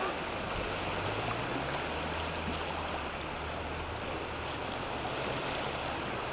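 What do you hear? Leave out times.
Steady rush of whitewater from a river rapid running high with spring runoff.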